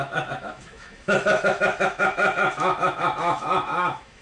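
A man laughing in quick, even pulses, in two long runs with a short break about a second in.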